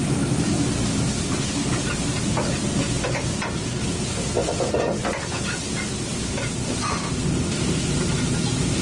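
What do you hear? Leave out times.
Noodles with egg and onion sizzling in a hot wok while a metal ladle stirs and tosses them, scraping and knocking against the pan now and then, over the steady roar of a gas wok burner.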